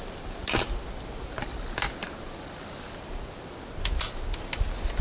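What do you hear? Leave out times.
Sharp mechanical clicks and clacks of a bolt-action rifle being worked after a shot, as the bolt is lifted and the spent case is pulled out.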